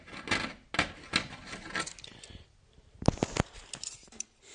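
Hands handling a tractor engine piston ring and its plastic wrapping: a string of light rustles and clicks, with a few sharper knocks just after three seconds in.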